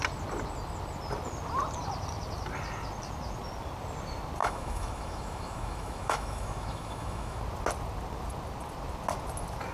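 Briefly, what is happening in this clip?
Five sharp knocks of a priest striking a freshly caught trout on the head to dispatch it.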